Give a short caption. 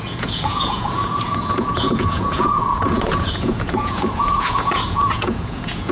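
Small birds chirping and whistling in the background, with light clicks and taps as the speedometer cable end is worked into the front hub's drive while the wheel is turned.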